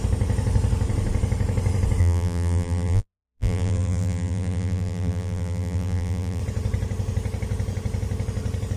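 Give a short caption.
A motor running steadily with a low, even hum that never changes pitch.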